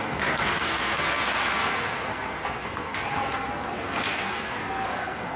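Ice hockey play in a rink: sticks and puck clacking and thudding several times, the loudest hit near the end, over skates scraping the ice and voices calling out.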